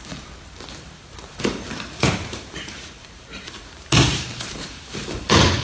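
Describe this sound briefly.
Bare feet and bodies thudding on foam martial-arts mats: a few light stamps and slaps.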